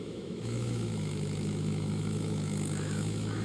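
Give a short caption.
Mahindra 475 DI tractor's four-cylinder diesel engine running steadily while pulling a disc plough.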